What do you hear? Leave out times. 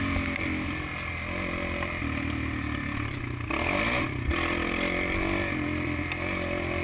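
Kawasaki KFX 400 quad's single-cylinder four-stroke engine revving up and easing off again and again while it is ridden along a dirt track, heard from onboard. Wind noise and the rattle and knocks of the quad over rough ground run under the engine.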